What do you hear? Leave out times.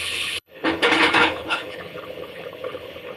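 Water poured into an aluminium pressure cooker over fried chickpea masala, a steady rushing hiss. After a sudden cut, a spoon clinks, knocks and scrapes against the cooker as the watery gravy is stirred.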